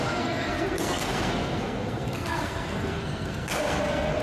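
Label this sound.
badminton racket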